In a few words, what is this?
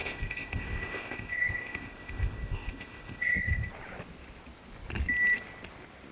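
beeper collar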